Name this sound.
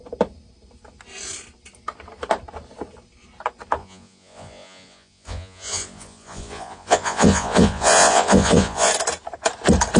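chainsaw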